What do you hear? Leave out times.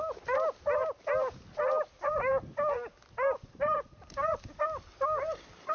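Beagles giving tongue while running a rabbit's scent line: a rapid, overlapping chop of short, high yelping bays.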